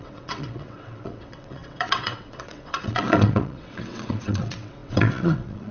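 Speaker cables being handled and untangled on a tabletop: scattered light clicks and knocks of plastic plugs and cable on the table.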